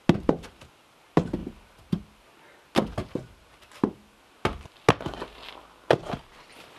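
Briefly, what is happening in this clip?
Sawn ash log rounds knocking against each other and the cart as they are handled and set down.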